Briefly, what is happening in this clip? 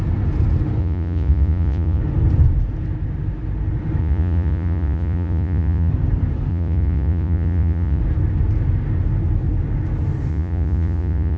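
Steady low rumble of a car's engine and tyres on the road at expressway speed, heard from inside the cabin, with a few brief bumps.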